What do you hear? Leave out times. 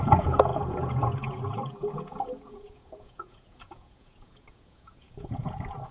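Diver's exhaled air bubbling out underwater, heard through an underwater camera.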